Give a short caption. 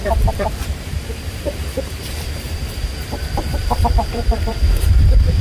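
Chickens clucking.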